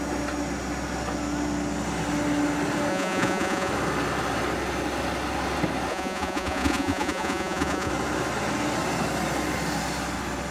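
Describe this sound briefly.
Caterpillar E120B hydraulic excavator running under load while digging and loading soil: a steady engine and hydraulic drone with a strong humming tone that drops out now and then.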